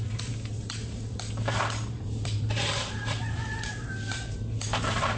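Steel shovel blade driven into a pile of crushed gravel, each stroke a crunching scrape of stones, repeated several times. About halfway through a rooster crows once.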